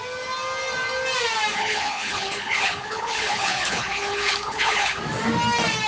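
A motor running with a steady whine that wavers slowly up and down in pitch, with a few light clicks.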